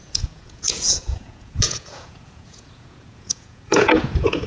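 Handling noise from a phone being taken in hand and moved while it records: a few scattered light clicks and taps, then a denser run of knocks and rubbing near the end.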